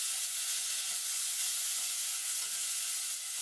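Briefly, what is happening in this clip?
Sliced pork sizzling and frying steadily in a hot pot, a continuous high hiss. Wooden chopsticks stir and turn the meat, adding small clicks and scrapes against the pot.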